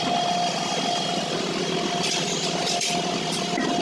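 A car wheel being hung back on the hub, giving a few sharp metallic knocks as it seats on the wheel studs, the last two loudest. A steady machine hum runs underneath.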